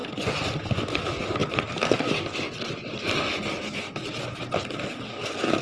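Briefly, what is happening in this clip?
Brown kraft packing paper crinkling and rustling as it is handled and pulled out of a cardboard box, with irregular scrapes and crackles.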